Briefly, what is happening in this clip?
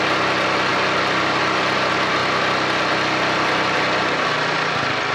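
Honda motorcycle's single-cylinder air-cooled engine running steadily at a slightly raised idle while its carburettor mixture screw is being set.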